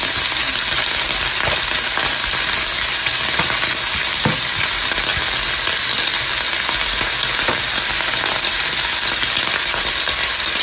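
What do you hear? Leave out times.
Sliced ham sizzling in hot oil in a frying pan.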